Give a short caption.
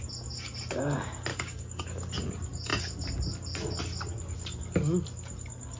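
Insects chirping steadily, with short runs of quick high pulses a few times, over small clinks and scrapes of spoons and forks on plates and a soup bowl.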